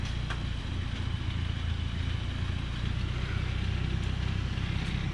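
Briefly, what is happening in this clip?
Diesel engine of a Dongfeng logging truck loaded with acacia wood, running steadily at low revs as it creeps down a steep, rocky dirt slope, growing gradually louder as it approaches.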